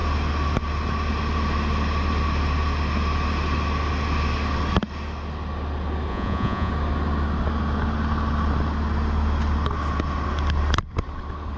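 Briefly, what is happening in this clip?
Cessna 152's Lycoming O-235 four-cylinder engine and propeller droning steadily in cruise flight, with a steady whine above the low drone.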